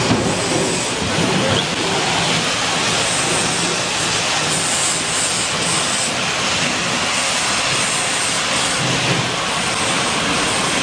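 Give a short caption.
Steady, loud hissing workshop noise, like compressed air or running machinery, with a few faint knocks of metal wire frames.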